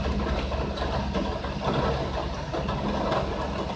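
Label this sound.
rain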